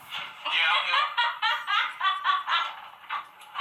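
People laughing hard, a long run of quick, rhythmic laughter pulses.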